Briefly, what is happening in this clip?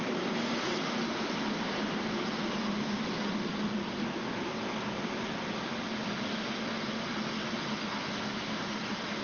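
Passenger coaches of a locomotive-hauled train rolling past at close range: a loud, steady rumble of steel wheels on rail with some clickety-clack over the rail joints. A low tone under it slowly falls in pitch as the train slows.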